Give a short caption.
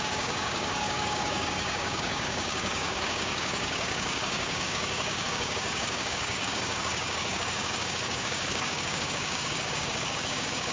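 Band sawmill running, its blade cutting through a wooden slab as it is pushed through: a loud, steady mechanical din of the saw and its drive.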